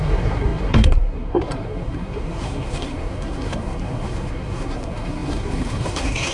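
Lamborghini Urus door shut with a single heavy thud about half a second in, heard from inside the cabin over the low steady hum of the car left running.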